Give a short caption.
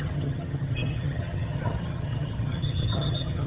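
Steady low engine hum at a busy ferry quay, with a crowd of people talking.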